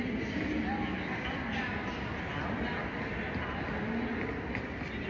Soundscapes > Indoors
Intern walla Dutch Hoog Catharijne station hall announcer 2026-01 HZA
iPhone 6 stereo recording of walla of lots of people talking Dutch in a wide hall at Utrecht Central Station (Hoog Catharijne). Some suitcases.
ambience, announcer, chatter, Dutch, speech, station, talking, voices, walla